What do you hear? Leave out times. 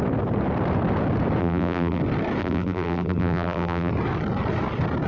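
Steady rush of wind on the microphone of a moving vehicle, mixed with its running and road noise.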